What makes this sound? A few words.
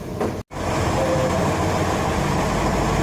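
mechanical hum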